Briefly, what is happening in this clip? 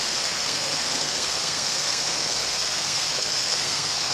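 Heavy thunderstorm rain pouring down in a steady, even hiss.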